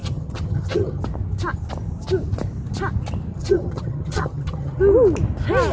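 Dance footwork: shoes tapping and scuffing on a concrete floor during Charleston side kicks, in a steady rhythm of about one and a half steps a second, with a short squeak at most steps.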